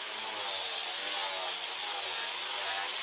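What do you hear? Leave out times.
Electric angle grinder running with an abrasive disc ground against a steel cleaver blade: a steady motor whine under a harsh rasping of disc on metal.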